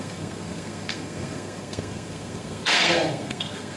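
A single sharp knock or slap about three seconds in, loud and sudden, ringing away over about half a second.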